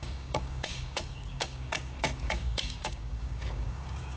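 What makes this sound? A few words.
batoning knife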